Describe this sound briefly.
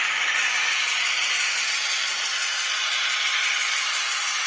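H0-scale model freight train, a Mehano Blue Tiger 2 locomotive with Märklin Faccns hopper wagons, running along the track.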